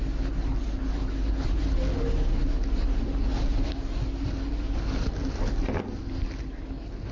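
Felt whiteboard eraser rubbing across a whiteboard in uneven strokes, over a steady low hum.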